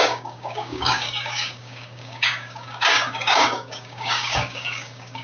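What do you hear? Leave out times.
Foil wrappers of Topps Chrome trading-card packs crinkling and cards being flipped and shuffled by hand, in irregular bursts of crackly rustling, over a faint steady low hum.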